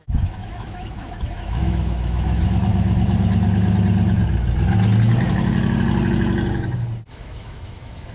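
Engine of a classic early-1960s Chevrolet police sedan running low and steady as the car rolls slowly past. It starts abruptly, grows louder a couple of seconds in, and cuts off suddenly near the end.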